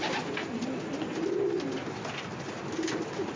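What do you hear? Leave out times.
Young racing pigeons cooing, a continuous overlapping low warble, with a few short flurries of wing flaps.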